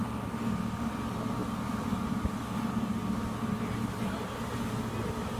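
Boat's outboard motor running steadily at speed while towing, over the rush of the churning wake water.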